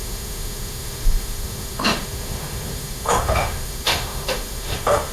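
A knife blade being handled and shifted under a microscope: a steady low hiss, then from about two seconds in a series of about seven short taps and scrapes.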